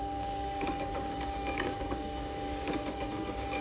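Thermal label printer feeding and printing an A6 shipping label, with a steady whine from its paper-feed motor. Faint clicks come about once a second.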